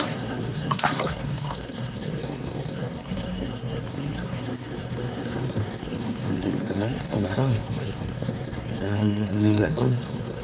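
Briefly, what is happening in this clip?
Insects chirping in a steady chorus of rapid, evenly repeated pulses.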